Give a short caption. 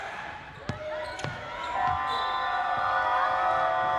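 A basketball bouncing on a hardwood court, with squeaks and players' voices echoing in a large, mostly empty hall.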